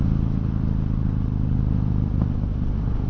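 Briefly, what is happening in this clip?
Harley-Davidson V-twin motorcycle engine running steadily at highway cruising speed, a low, even drone heard from the bike itself, under steady road noise.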